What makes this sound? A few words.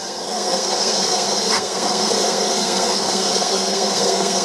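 steam locomotive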